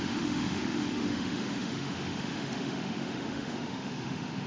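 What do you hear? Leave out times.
A motor engine hums steadily, as of a vehicle running nearby.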